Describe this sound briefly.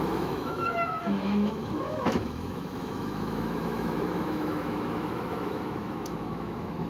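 JCB backhoe loader's diesel engine running and working under load while its front bucket dumps gravel into a tipper truck, with repeated sharp knocks and clatter of stones and bucket metal.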